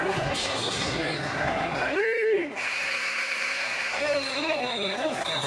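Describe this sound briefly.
Basketball bouncing on a hardwood gym floor amid crowd chatter and shouts.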